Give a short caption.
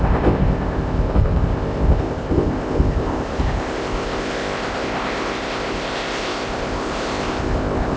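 Loud, steady rushing of a swollen, muddy river running fast in the rainy-season flood, with a heavy low rumble.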